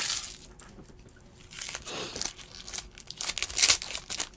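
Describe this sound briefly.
Foil trading-card pack wrappers crinkling and tearing open by hand, with irregular crackles and rustles as packs and cards are handled.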